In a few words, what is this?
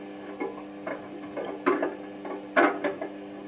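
washing machine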